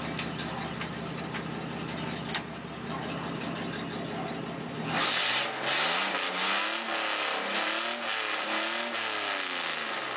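1993 Chevy S-10 Blazer's straight-piped 4.3-litre V6 exhaust, idling steadily and then revved in several quick blips from about five seconds in, the pitch rising and falling with each one, with one more rev near the end.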